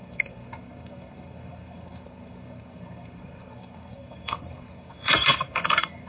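Teaware clinking together: a light click about four seconds in, then a quick run of sharp clinks with a brief ring near the end.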